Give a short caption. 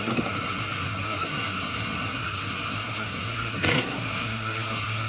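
Steady low mechanical hum, like a motor or engine running.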